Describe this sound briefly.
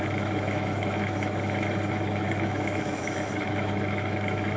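Metal lathe running steadily with an even hum, its four-jaw chuck spinning as an M35 cobalt twist drill bores into a plate of very hard steel. The drill cuts easily, with no strain on the lathe.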